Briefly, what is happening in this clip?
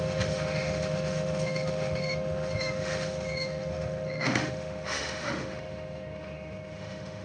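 Newly hatched quail chicks peeping in short, high chirps over a steady low mechanical hum.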